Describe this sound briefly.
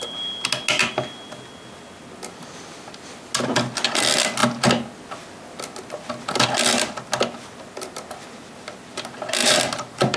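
Original Odhner pinwheel mechanical calculator being cranked through repeated subtractions.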